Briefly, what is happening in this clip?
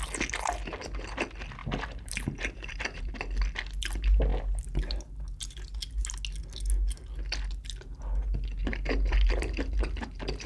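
Close-miked eating of spicy braised chicken (jjimdak) and rice: continuous wet, clicky chewing and crunching mouth sounds.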